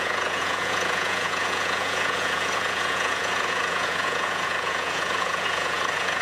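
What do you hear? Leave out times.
Borewell drilling rig running steadily at one even pitch while drilling, a loud unbroken engine drone with a deep hum.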